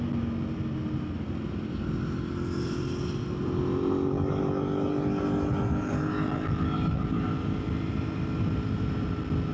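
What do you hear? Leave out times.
Ducati 1098S's L-twin engine running under way with wind rush.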